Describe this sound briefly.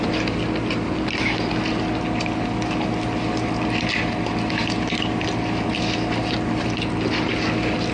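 Close-up chewing and lip-smacking of people eating fried fish and rice by hand, with scattered sharp clicks and crunches, over a steady low hum.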